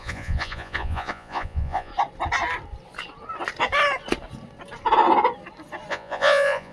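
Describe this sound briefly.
Free-range desi chickens clucking.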